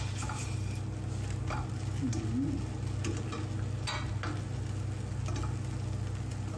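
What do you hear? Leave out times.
Egg-dipped bread frying in a stainless steel pan while a plastic spatula scrapes and knocks against the pan.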